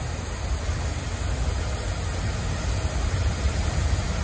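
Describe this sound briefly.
Rail wash train passing: high-pressure water spray hissing steadily onto the railheads to wash off the slippery film of crushed leaves, over a deep rumble of its diesel engines and wheels.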